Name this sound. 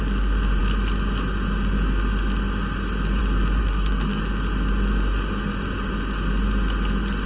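background noise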